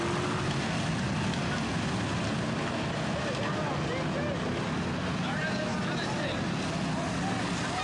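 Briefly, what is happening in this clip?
A pack of old street cars racing together on a dirt oval, their engines running hard in a steady continuous drone. Indistinct people's voices from the stands sit over the engine noise.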